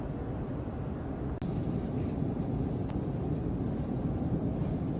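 Steady low rumble of airport terminal background noise, with no clear single event, broken by a brief dropout a little under one and a half seconds in.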